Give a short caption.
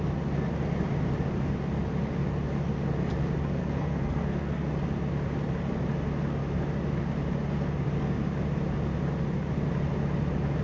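Semi truck's diesel engine and road noise heard from inside the cab: a steady, even drone with a low hum while cruising at highway speed.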